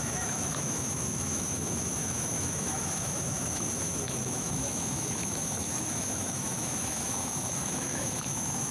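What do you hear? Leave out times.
Insects droning steadily at two high, unchanging pitches, with a few faint scattered clicks.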